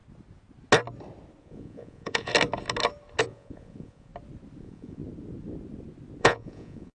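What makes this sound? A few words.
air rifle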